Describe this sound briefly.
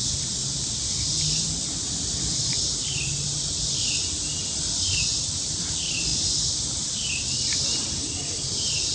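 Insects singing in chorus.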